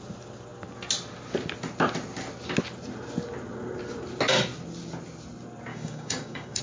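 Scattered clicks and knocks of equipment being handled, about six in all, the loudest about four and a half seconds in, over a faint steady hum.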